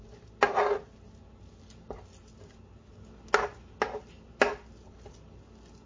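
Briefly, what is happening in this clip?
Metal spoon mashing butter and minced garlic on a cutting board: irregular short scrapes and knocks of the spoon against the board, some in quick clusters.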